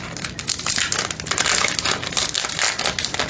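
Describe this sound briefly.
Plastic packaging of a comic pack crinkling and rustling as it is opened by hand and the comic and sticker sheets are pulled out.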